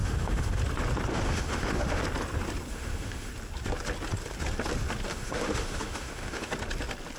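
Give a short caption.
Mountain bike riding down a rough trail: a steady rumble of tyres and wind buffeting the camera microphone, with frequent rattles and knocks from the bike as it goes over roots and rocks.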